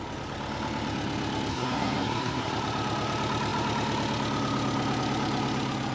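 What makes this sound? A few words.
car engine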